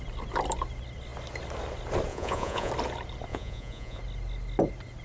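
Tea trickling from a teapot into a cup, faint. Two light clicks near the end.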